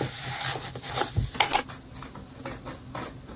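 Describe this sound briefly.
Paper being handled.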